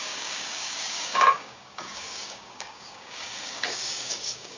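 A metal bike rack being slid out of its cardboard box: cardboard scraping and rubbing against the rack, in bursts, with a short, louder scrape about one and a half seconds in.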